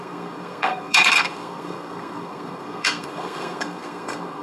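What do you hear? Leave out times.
Metal screw-on jar lids being unscrewed and set down on a tray, giving scattered clinks and knocks.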